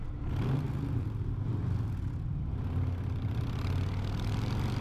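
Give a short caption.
Harley-Davidson Low Rider S Milwaukee-Eight 114 V-twin running steadily at about 50 mph, with wind rush.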